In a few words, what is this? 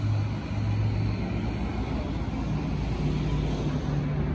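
traffic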